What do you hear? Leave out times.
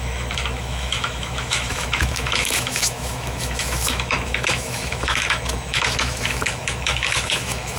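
Paper stickers handled for journal decorating: peeled, picked up and set down with tweezers, and rubbed flat by hand on a paper page, giving an irregular run of small crinkles, clicks and rustles.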